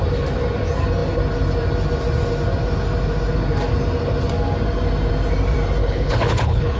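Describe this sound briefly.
Palm Jumeirah Monorail car running along its guideway, heard from inside the front car: a steady rumble with a constant humming tone.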